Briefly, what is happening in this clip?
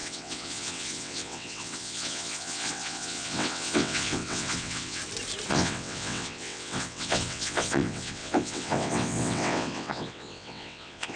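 Water from a hose spraying and splashing over a tractor's bodywork, a steady hiss broken by scattered sharp knocks.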